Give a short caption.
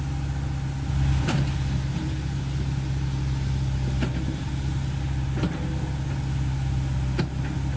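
CAT 307E2 mini excavator's diesel engine running steadily while digging, with sharp clanks and knocks scattered through it.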